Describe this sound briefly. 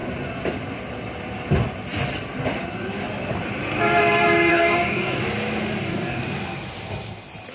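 Mack LR garbage truck with a McNeilus ZR automated side-loader body working at the curb: the engine runs under a string of knocks and clanks.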